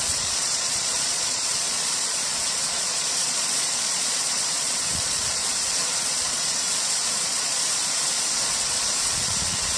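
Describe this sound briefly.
Steady rushing of flowing water, with a few brief low rumbles.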